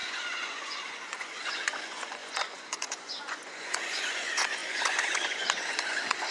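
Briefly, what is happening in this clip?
Battery-powered toy RC side-by-side driving on pavement: its electric motor and gears whine, rising and falling in pitch as it speeds up and slows, while its tyres click and rattle over the ground.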